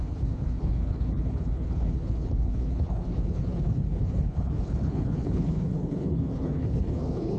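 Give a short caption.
Wind buffeting the microphone of a moving vehicle, a steady low rumble of wind and road noise.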